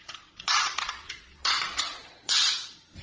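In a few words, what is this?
phone holder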